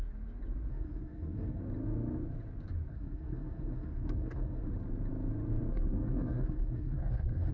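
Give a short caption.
Car engine and road noise heard from inside the cabin while driving, the engine note rising several times as the car accelerates.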